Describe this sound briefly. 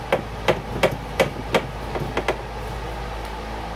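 Irregular clicks and light knocks of a ratchet and hand tools against a car door's sheet-metal inner panel as the door handle's fasteners are snugged.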